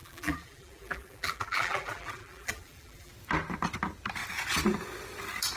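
Foam clamshell takeout box being handled and opened: a string of short scrapes and squeaks of foam rubbing on foam, with one sharp snap a little past halfway.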